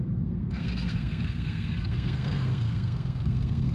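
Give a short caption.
ATV engine idling close by, a steady low rumble.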